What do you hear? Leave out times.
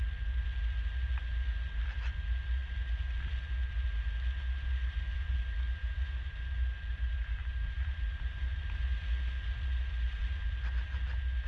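Airflow buffeting the microphone of a camera mounted on a Radian Pro RC glider in flight.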